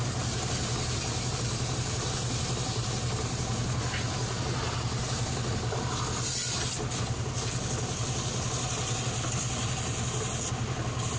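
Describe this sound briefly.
A steady low motor hum runs throughout.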